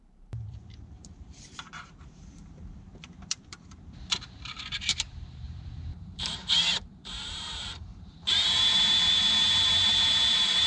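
Clicks and knocks of tool handling, two short blips of a power drill's motor, then near the end the drill runs steadily at speed with a high whine, drilling a hole in the boat's hull.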